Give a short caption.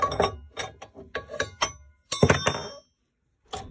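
Steel spanner and bolts clinking and clanking against the lathe's metal motor mount as the motor is loosened.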